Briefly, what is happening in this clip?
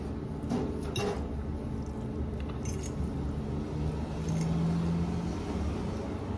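Someone eating spaghetti with a metal fork.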